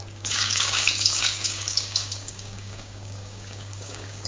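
A second chicken kachori going into hot oil in an iron karahi: a sudden loud sizzle about half a second in, easing after a couple of seconds into softer bubbling, over a steady low hum.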